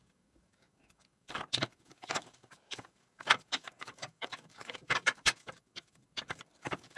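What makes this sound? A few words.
masking tape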